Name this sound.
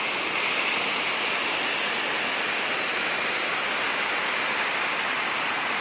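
river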